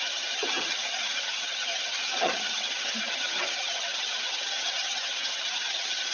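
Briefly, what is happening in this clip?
Onions and tomatoes sizzling steadily in oil in a stainless steel pot, with a few faint knocks.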